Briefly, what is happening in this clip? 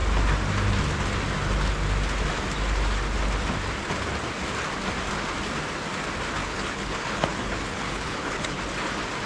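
Steady rain falling.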